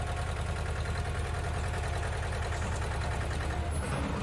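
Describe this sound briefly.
An engine idling: a steady low rumble made of fast, even pulses.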